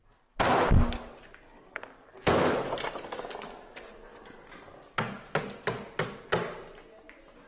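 Hard blows from a hand striking tool: two loud cracks about two seconds apart, the first leaving a brief low ring, then five quick sharp strikes in a row near the end.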